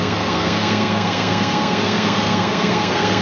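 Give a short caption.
Triple outboard motors running at speed, a steady low drone over the rush of wake water and wind.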